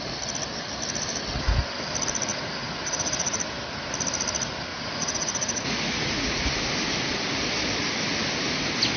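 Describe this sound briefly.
Insects chirring in a steady, fast-pulsing high drone.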